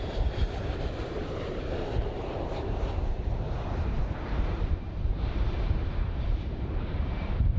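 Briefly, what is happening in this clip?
Boeing 727's three rear-mounted Pratt & Whitney JT8D turbofans on landing approach, loud and steady with a low rumble.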